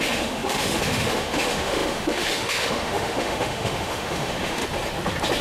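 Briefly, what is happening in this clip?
Express passenger train running, heard from on board: wheels clatter over the rail joints in a steady run with two louder stretches of clatter.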